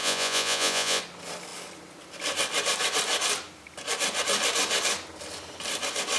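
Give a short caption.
Small hand wire brush scrubbing rust off a coin.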